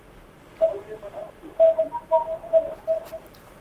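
A faint, muffled voice coming over a telephone line, thin and cut off above the phone band, in short broken stretches: a caller's line being connected.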